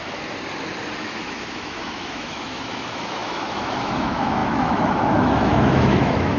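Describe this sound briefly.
Steady hiss of rain and traffic on a wet road. A car passes close by, its tyres swishing on the wet tarmac.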